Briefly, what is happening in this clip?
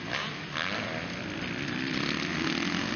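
Several MX2-class motocross bikes racing past on a dirt track, their engines revving up and down and overlapping.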